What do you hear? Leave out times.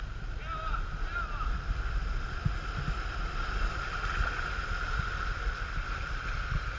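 A four-wheel-drive vehicle's engine running steadily as it wades through deep floodwater, with water surging and splashing around it and wind buffeting the microphone.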